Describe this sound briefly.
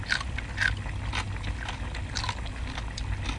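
A person biting into and chewing a large translucent piece of cooked seafood.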